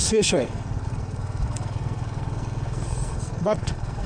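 Motorcycle engine running steadily while riding at an even road speed, a low unbroken drone.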